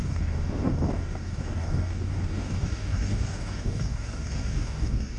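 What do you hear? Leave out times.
Motorcycle riding along a gravel track: the engine runs steadily under a constant rush of wind on the microphone.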